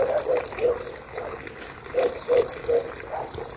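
Carp feeding on floating bread at the pond surface: a scattering of small wet slurps and pops, several close together about one and a half to two and a half seconds in.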